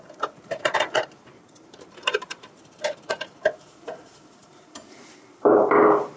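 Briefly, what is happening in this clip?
Hand screwdriver driving screws into an SSD mounting bracket in a steel PC case drive bay: irregular clicks, scrapes and small metallic rattles.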